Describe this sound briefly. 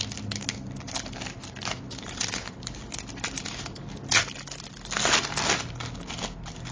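Foil wrapper of a Panini Diamond Kings baseball card pack being torn open and crinkled by hand. It gives irregular crackles throughout.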